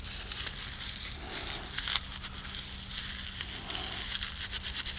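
Dry cedar bark and birch bark being rubbed and pulled apart between the hands into a tinder nest: a faint, dense crackling rustle of many small snaps, with one sharper snap about two seconds in.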